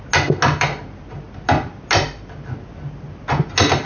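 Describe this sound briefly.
Irregular clicks and knocks as a print plate is fitted by hand onto a small desktop 3D printer, plastic and metal parts tapping and snapping into place.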